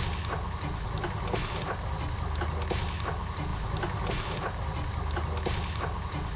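Steam engine running: a hiss of exhaust steam about every second and a half, with regular small mechanical clicks over a steady low rumble.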